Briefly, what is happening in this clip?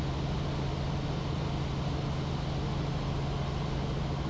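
Helicopter in flight: a loud, steady drone of engine and rotor with a strong low hum beneath a rushing noise.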